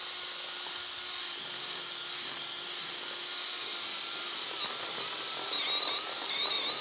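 JPT 21 V brushless cordless drill running at high speed with a cone bit, a steady high motor whine. From about halfway the pitch dips several times as the bit cuts into a PVC sheet under load.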